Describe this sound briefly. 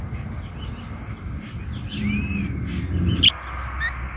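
Budgerigars giving short, scattered chirps and a few thin whistles.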